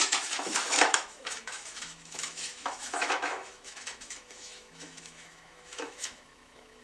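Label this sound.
rummaging papers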